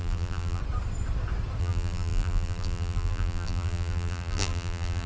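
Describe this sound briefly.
Motorbike riding slowly in traffic: a steady low rumble of the engine and wind on the mic.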